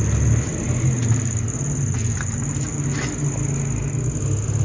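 Crickets chirring steadily at night, over a low rumble that is the loudest sound, with a few faint clicks.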